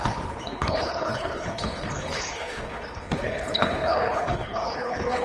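Live game sound in an echoing gymnasium: a basketball bouncing on the court floor in sharp knocks, with short high squeaks and players' voices. A loud shout comes near the end.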